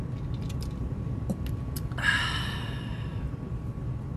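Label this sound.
exhale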